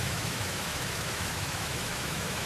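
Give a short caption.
Rain falling steadily in a night thunderstorm.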